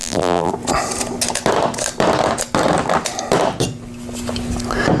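Steel-cased 9mm cartridges being thumbed one by one out of a steel pistol magazine, each round clicking free and clinking onto the table and the other loose rounds. The clicks come at irregular intervals, with a short pause about three and a half seconds in.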